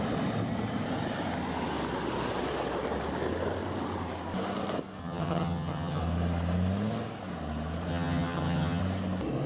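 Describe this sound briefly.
Engines of off-road 4x4s working hard through deep mud.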